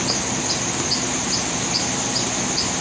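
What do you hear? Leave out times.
Steady whirring hum and rush of a fan running.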